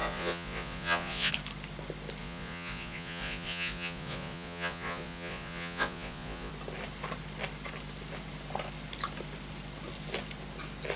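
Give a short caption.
Close-miked chewing of rice and curry eaten by hand: wet mouth clicks and smacks at irregular intervals.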